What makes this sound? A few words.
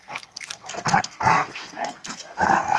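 dogs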